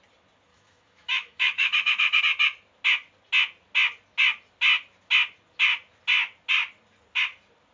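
Cucak jenggot bulbul calling: a fast run of harsh, chattering notes about a second in, then a slower series of about ten evenly spaced harsh notes, roughly two a second, ending near the end.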